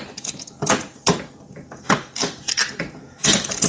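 Packing material being handled and pulled off a plastic 3D printer: irregular clicks and crackles, with the loudest click about three and a half seconds in.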